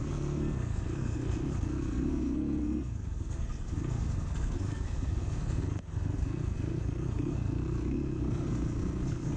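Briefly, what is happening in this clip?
Single-cylinder 250–300 cc dirt bike engine running under way off-road, its revs rising and falling. The engine note drops away briefly several times, as the throttle is eased or gears are changed.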